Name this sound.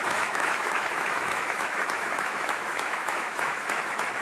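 applause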